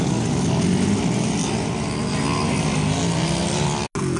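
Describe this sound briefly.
Motocross dirt bike engines revving up and down as the bikes race through turns on a dirt track.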